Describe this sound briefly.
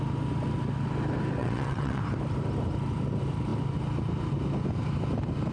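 The engine of the moving vehicle carrying the recorder runs steadily.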